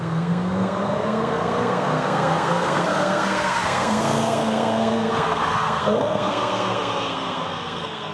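BMW E93 M3's 4.0-litre V8 through an Eisenmann Race exhaust, accelerating past at close range. The engine note climbs as the car approaches, then falls in pitch and fades as it drives away in the last few seconds.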